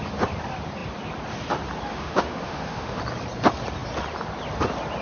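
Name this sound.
footsteps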